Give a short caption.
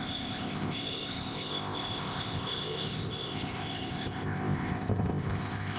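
Road and engine noise from riding in a moving vehicle through city traffic, steady throughout.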